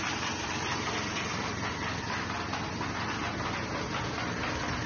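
The 7 hp gasoline engine of a portable concrete mixer running at a steady speed, starting just after the beginning and holding an even pitch and level.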